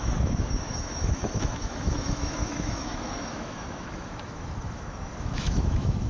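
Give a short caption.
Wind buffeting the microphone and tyre rumble from a Gotway electric unicycle riding over pavement, loud and gusty, with a thin steady high-pitched whine throughout.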